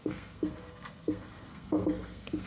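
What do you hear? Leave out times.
Marker writing on a whiteboard: a string of short, sharp strokes and taps as letters are written, irregularly spaced.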